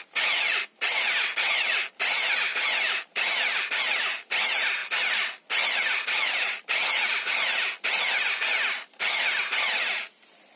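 Electric drill spinning a Sunnen honing head in an engine cylinder bore. It runs in short surges a little under two a second and stops about nine and a half seconds in.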